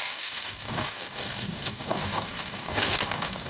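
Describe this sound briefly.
African elephant browsing in dry bush: rustling and crackling of dry twigs and leaves, with several sharper snaps.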